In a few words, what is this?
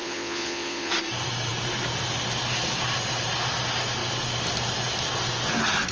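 shop vacuum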